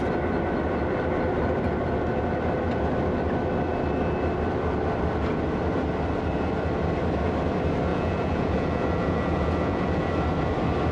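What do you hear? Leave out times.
Diesel freight locomotives, an RL class and a 49 class leading, moving slowly with their engines running.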